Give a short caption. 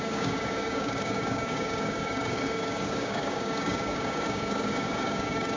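Dazzini TCI260VH stone-cutting chain saw running steadily, its chain driven around the sprocket and cutting vertically down into soft, sandy stone, with a steady whine over the noise of the cut.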